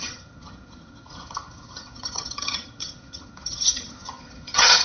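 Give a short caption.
Trading cards and plastic card holders being handled: scattered clicks and light knocks with short bursts of rustling.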